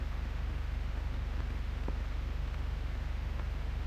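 Old optical film soundtrack noise: a steady hiss over a low hum, with a few faint clicks.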